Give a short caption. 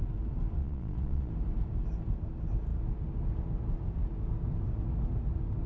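A car driving, heard from inside the cabin: a steady low rumble of engine and road noise.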